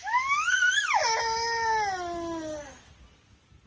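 A small child's single long, high-pitched whining cry that rises in pitch for about a second, then slides down and fades out near the end.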